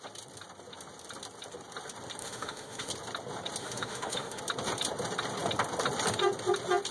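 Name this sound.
rain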